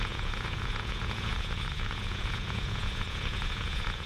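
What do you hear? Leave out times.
Motorcycle riding at road speed: a heavy rush of wind on the microphone over the bike's engine running steadily.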